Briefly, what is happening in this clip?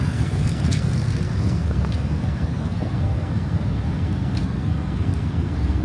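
Steady low rumble of distant city traffic, with a few faint clicks and taps.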